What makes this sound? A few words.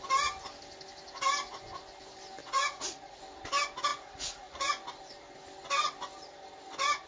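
chicken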